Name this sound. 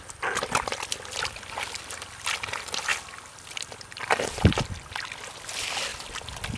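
water splashing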